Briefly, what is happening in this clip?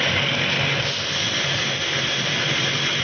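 Wood lathe running while a hand-held turning tool cuts a spinning wooden stool leg: a steady hiss and scrape of the cut with the lathe's low hum underneath.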